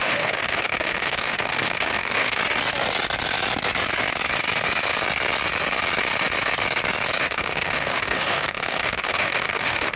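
A 16,000-count roll of Red Apple flash crackers going off: a continuous, rapid string of small bangs that merge into one dense, steady crackle.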